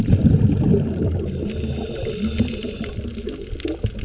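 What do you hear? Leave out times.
A scuba diver's regulator heard underwater.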